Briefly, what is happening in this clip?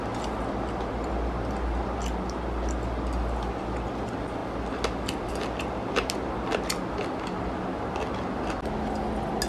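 Chopsticks clicking lightly against an enamelled cast-iron pan now and then, with soft eating sounds, over a steady low hum of the room.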